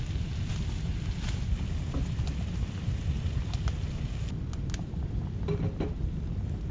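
Minced meat and chopped vegetables sizzling in a griddle pan on a wood stove, stirred with a wooden spoon, with a low steady rumble underneath. The hiss eases about four seconds in, and light clicks and scrapes of the spoon follow.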